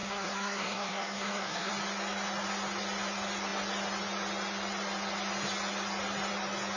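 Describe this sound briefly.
Steady, even hiss with a constant low hum underneath, unchanging throughout; no distinct animal calls stand out.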